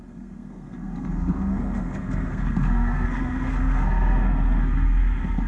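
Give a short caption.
Model Budd RDC railcar running along the layout track and passing close by.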